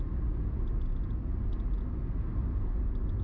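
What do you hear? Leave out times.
Steady low rumble of a car driving at constant speed through a road tunnel, heard from inside the cabin: engine and tyre-on-road noise.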